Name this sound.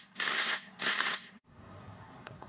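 welder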